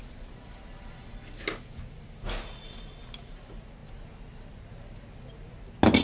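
Aluminium steamer pot lid being handled and lifted off, with a couple of light metal knocks and a loud clatter of the lid near the end.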